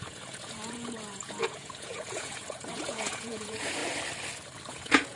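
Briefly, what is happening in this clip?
Shallow water trickling and splashing through a muddy channel.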